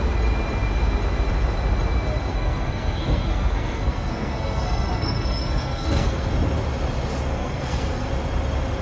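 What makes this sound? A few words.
tram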